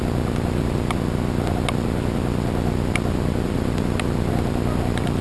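Underwater sound over an oyster reef: a steady low rumble with irregular sharp clicks, about one or two a second, the loudest about one and a half seconds in and again near the end.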